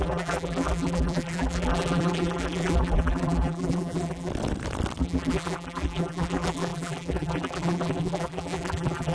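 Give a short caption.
Plastic wrap on a microphone crinkling and crackling close-up as fingertips rub and squeeze it over the mic head: a loud, continuous, dense crackle.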